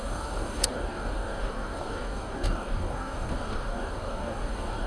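Steady low road and engine rumble of a car driving, heard from inside the cabin, with two brief clicks about a second and near three seconds in.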